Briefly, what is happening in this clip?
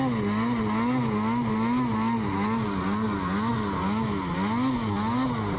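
Snowmobile engine running hard while it is ridden through snow, the revs rising and falling in quick waves.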